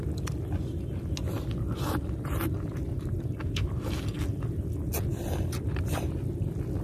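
Eating sounds: chopsticks clicking and scraping against small bowls, with slurping of rice noodles and broth, over a steady low rumble.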